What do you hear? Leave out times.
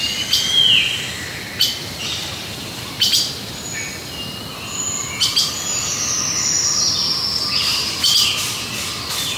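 Birds calling and singing.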